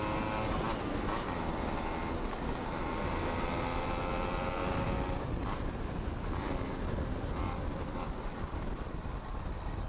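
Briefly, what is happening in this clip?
Two-stroke Yamaha RX motorcycle engine accelerating on the road.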